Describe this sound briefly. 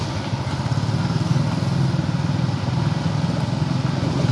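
A motor engine running steadily, a low rumble.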